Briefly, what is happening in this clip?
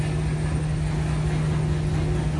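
Steady machine hum with construction-site noise while a suspended air handling unit is hoisted.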